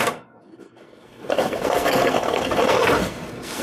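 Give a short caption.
Air tools at work.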